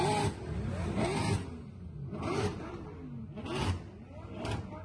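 Mercedes-AMG SLS Black Series 6.2-litre V8 with long-tube headers, blipped in short revs about once a second. Each rev rises and falls in pitch and carries a raspy exhaust blare, and the first is the loudest.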